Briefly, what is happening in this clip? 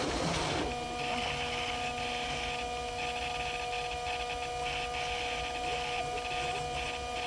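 Steady electrical hum and whine made of several fixed tones, with patches of hiss, from the onboard keychain camera's audio on the model jet.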